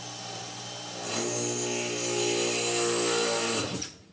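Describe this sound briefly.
Electric drill running under load in long stretches, drilling.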